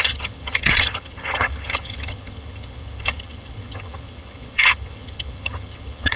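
Male northern cardinal pecking and cracking sunflower seeds right at the microphone: scattered sharp clicks and crunches, the loudest a double knock a little over half a second in and another sharp one about four and a half seconds in.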